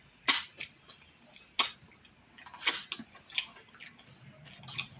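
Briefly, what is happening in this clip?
Wet mouth smacks and sucks from eating fufu with slimy okro and ogbono soup by hand and licking the fingers: about a dozen sharp, irregular smacks.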